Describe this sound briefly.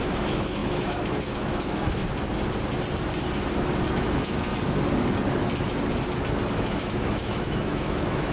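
Wire-feed (MIG) welding arc burning continuously, a steady frying crackle over a faint steady hum.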